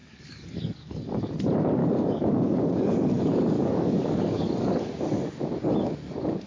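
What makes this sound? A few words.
footsteps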